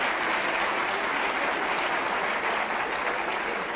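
Studio audience applauding: dense, even clapping from many hands that fades slightly near the end.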